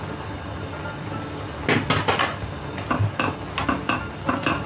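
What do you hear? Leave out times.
Stainless steel tongs clacking and scraping against a cooking pot as instant noodles are stirred and lifted.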